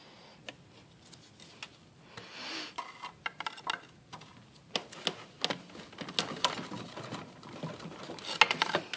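Scattered sharp clicks and light knocks of tools and parts being worked in a car's engine bay, with a quick cluster of them shortly before the end.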